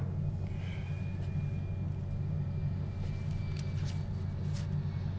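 Steady low hum of room tone, with a few faint rustles and clicks as papers in a folder are handled.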